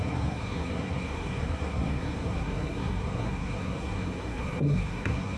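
Steady hum and hiss of restaurant room noise with a thin, steady high tone running through it. Near the end come one short thump and then a click.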